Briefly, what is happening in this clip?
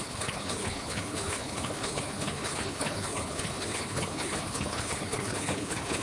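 Heidelberg SM 52-2 two-unit sheet-fed offset press running, a steady hiss with a fast mechanical clatter as sheets are fed through.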